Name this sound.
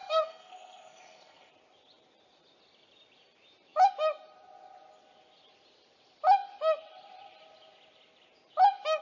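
swan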